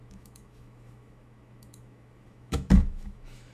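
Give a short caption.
A few faint clicks over a low steady hum.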